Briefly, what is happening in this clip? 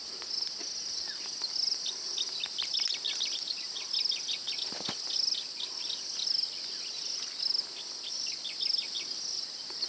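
Insects chirring.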